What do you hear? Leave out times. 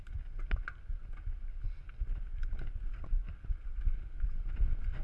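Mountain bike ridden fast down a rough dirt trail: a steady low wind rumble on the microphone, with frequent clicks, knocks and rattles as the bike jolts over the bumpy ground.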